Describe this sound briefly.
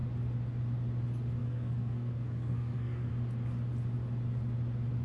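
A steady low electrical hum, unchanging throughout, with faint soft sounds of bread dough being pulled and stretched by hand.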